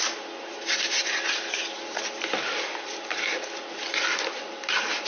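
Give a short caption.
Irregular paper rustling and crinkling with soft pressing as hands work a sticky bread dough in a bowl through a sheet of baking paper, knocking the gas out of the risen dough.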